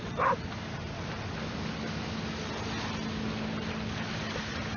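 A farm tractor engine running steadily as it tows a beach-cleaning machine across the sand, a low even hum under a steady wash of surf and wind noise. One brief sharp sound about half a second in.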